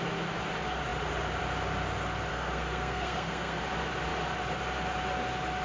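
Excavator's diesel engine running steadily, with a thin steady whine over the low engine hum.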